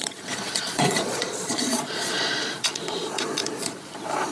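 A few sharp clicks and taps from handling a multimeter test-lead clip as it is fitted onto the pins at the end of a fluorescent tube, with faint rustling between.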